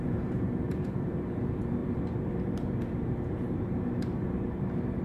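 A few faint key clicks from a Casio scientific calculator being typed on, over a steady background hum.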